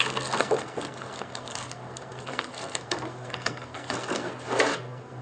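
Cardboard box and plastic-bagged string-trimmer parts rustling, scraping and knocking as they are lifted out of the packaging, with a louder scrape about four and a half seconds in. A steady low hum runs underneath.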